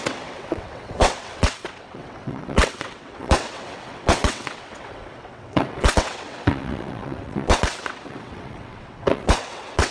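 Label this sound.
firework cake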